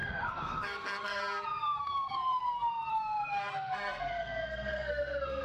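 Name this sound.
fire truck siren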